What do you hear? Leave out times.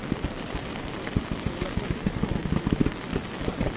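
Distant fireworks crackling.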